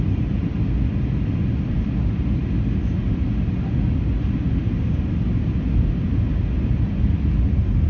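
Steady low rumble inside the cabin of an Airbus A321 airliner on its approach, the mix of airflow and engine noise heard from a window seat.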